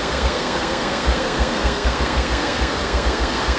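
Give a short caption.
Steady rush of flowing river water.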